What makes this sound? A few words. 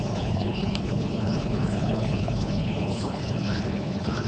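bird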